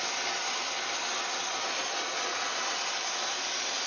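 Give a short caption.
Oxy-acetylene torch with a rosebud heating tip burning against a metal pipe, an even, loud hiss that holds steady throughout, as the pipe is heated.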